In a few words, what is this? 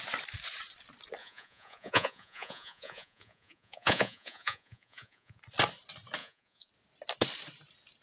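chopping blade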